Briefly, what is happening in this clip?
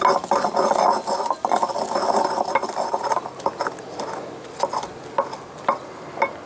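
Stone pestle grinding and pounding onion pieces in a clay molcajete with a ridged interior.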